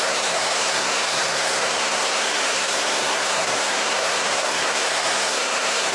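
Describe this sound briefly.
Sable Falls, a waterfall cascading down rock ledges, making a steady rushing hiss with little low rumble.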